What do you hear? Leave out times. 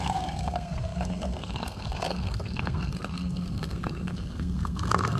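Coffee pouring from a stovetop moka pot into a stainless steel camping mug, a thin stream splashing into the cup.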